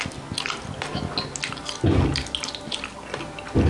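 Close-up chewing of a crunchy homemade baked treat: many small crisp crunches and clicks. Two short low sounds come about two seconds in and again near the end.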